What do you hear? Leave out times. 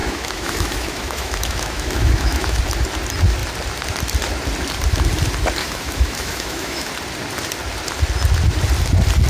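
Light rain falling steadily, with scattered individual drops ticking.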